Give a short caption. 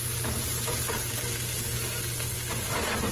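Sauced noodles and vegetables sizzling in a hot oiled skillet while being tossed and stirred with a plastic spatula, with a few brief scrapes of the spatula against the pan.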